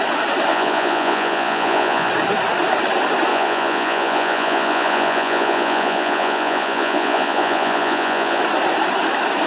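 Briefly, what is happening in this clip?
Fast mountain creek rushing over rocks in small rapids: a steady, loud rush of water.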